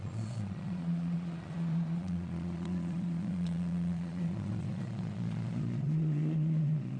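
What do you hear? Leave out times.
Lamborghini Aventador Roadster's V12 engine running loudly at low revs in slow traffic.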